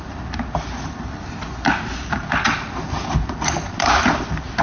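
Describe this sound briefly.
Plastic case of a solar power bank being pried open with a flathead screwdriver: irregular sharp clicks and snaps as the case's plastic clips let go along the seam.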